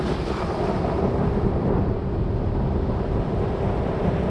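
Motorboat running across open water: wind buffets the microphone in a loud, steady rumble, with the even hum of the motor underneath.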